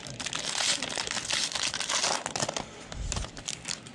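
Plastic wrapper of a pink camo Panini Prizm trading card pack crinkling and tearing as it is opened, in quick rustling bursts that die down after about three seconds.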